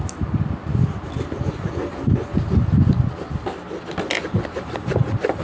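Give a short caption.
Irregular light knocks and taps of pencils and a ruler being handled on a wooden tabletop.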